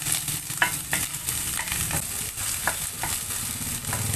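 Garlic and onion sizzling in hot oil in a non-stick frying pan while a wooden spatula stirs them, knocking and scraping against the pan about twice a second. It is the sauté stage, the garlic already light brown.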